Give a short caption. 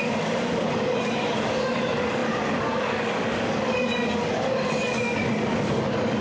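Double-stack intermodal container cars of a freight train rolling past, a steady loud rumble of steel wheels on rail with clickety-clack. Short, high wheel squeals come and go throughout.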